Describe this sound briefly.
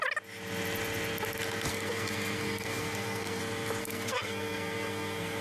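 Small hand ratchet clicking as the camshaft bearing cap bolts on a diesel cylinder head are run down, over a steady workshop hum.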